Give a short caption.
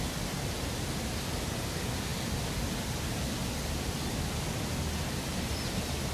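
Steady outdoor background noise with a low rumble, and a few faint high chirps now and then.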